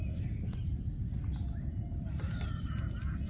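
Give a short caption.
Birds chirping in short calls over a steady, thin, high-pitched insect drone, with a loud low rumbling noise underneath.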